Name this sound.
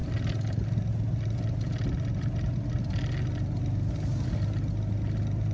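vehicle engine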